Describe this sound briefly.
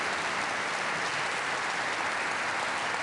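Audience applauding.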